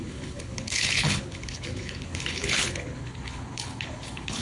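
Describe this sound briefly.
Plastic parts bag crinkling and rustling in irregular short bursts as it is handled.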